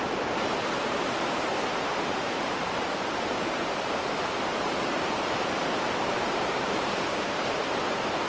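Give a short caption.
Steady, even rushing noise with no rise and fall and no distinct events.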